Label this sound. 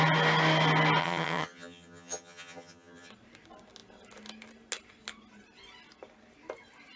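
power saw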